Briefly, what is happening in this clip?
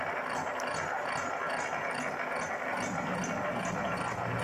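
Horizontal milling machine running, its multi-point disc cutter cutting a tooth space in a spur gear blank, with a regular rhythmic clatter of the machine.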